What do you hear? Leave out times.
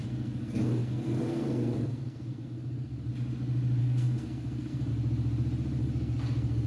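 150cc sport quad ATV's small single-cylinder engine idling steadily, with a few light clicks.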